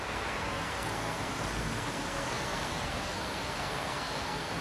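Steady, even rumble of distant road traffic, with no distinct events.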